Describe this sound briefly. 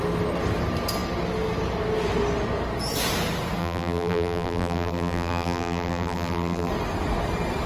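Washington Metro subway train pulling out of an underground station.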